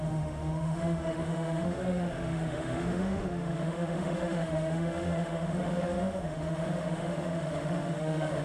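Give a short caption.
Blade 350 QX quadcopter's four electric motors and propellers buzzing in flight, heard close up from the camera mounted on the drone. A steady, loud hum whose pitch wavers up and down as the throttle changes.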